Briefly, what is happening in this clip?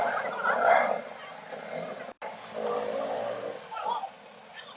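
A small motorcycle running as it is ridden slowly through a crowded street, mixed with street noise.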